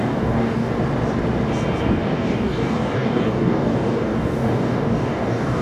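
Steady hum and hiss inside a stationary 800 series Shinkansen car at a station platform, with a brief steady high tone from about one and a half seconds in.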